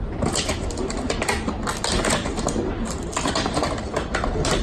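Toy doll box and its small plastic accessories being handled, making scattered, irregular clicks and taps.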